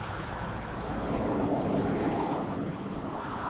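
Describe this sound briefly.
John Deere 7930 tractor's six-cylinder diesel engine working under load as it pulls a subsoiler through the field. The sound swells and eases.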